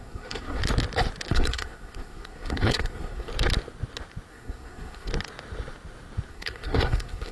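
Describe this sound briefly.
Thuds of footfalls, landings and hand contacts on gym mats and wooden vault boxes during parkour moves, picked up by a chest-mounted camera, with clothing rubbing and scraping against the mount. The thuds come irregularly.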